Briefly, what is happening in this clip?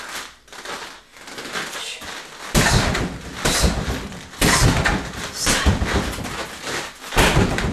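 Strikes landing on a Century freestanding heavy bag: punches, elbows and kicks thudding into the bag.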